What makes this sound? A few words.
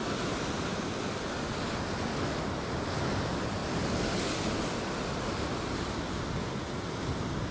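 ocean waves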